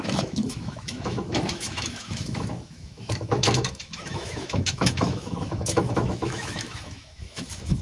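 Choppy sea water splashing and slapping against a small fishing boat's hull, with irregular knocks and a steady low rumble.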